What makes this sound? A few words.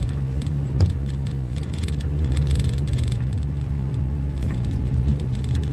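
car interior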